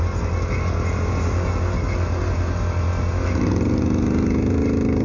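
ATV engine running steadily. About three and a half seconds in, a second, higher engine note revs up, then drops away shortly before the end.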